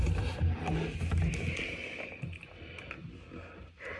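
Dull thumps and knocks of plastic drink bottles and a cap being handled on a desk, strongest in the first second and a half, then fading to faint handling clicks.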